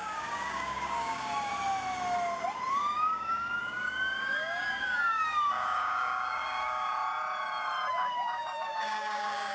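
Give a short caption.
Several fire truck sirens sounding at once, including mechanical sirens slowly winding down in long falling wails.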